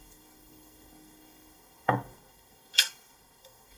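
Two small handling sounds on a workbench: a dull knock about two seconds in, then a sharp click about a second later, as a glass dropper bottle is set down and a steel palette knife touches a glazed ceramic tile.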